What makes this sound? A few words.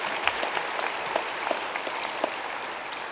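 applause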